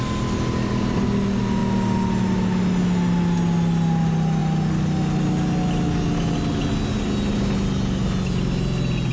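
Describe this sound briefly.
Turbocharged 4.8-litre LS V8 in a drag-racing S10 pickup accelerating hard down the strip: the revs climb in steps through two gear changes, loud with exhaust and rushing noise.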